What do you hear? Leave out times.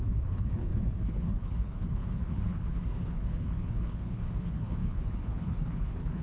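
Car driving at speed on a highway: a steady low rumble of road, tyre and engine noise.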